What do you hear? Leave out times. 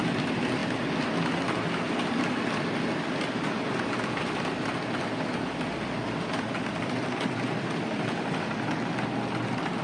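Model freight cars rolling along the layout's track: a steady rolling rattle peppered with many small quick clicks from the wheels, getting a little quieter over the stretch.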